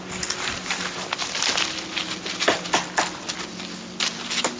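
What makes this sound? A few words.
twigs snapping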